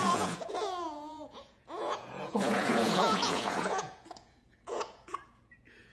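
A baby laughing hard in repeated bursts, mixed with an adult's laughter. There are two long breathy bursts, the first right at the start and the second about two seconds in, with wavering squeals between them and short bursts near the end.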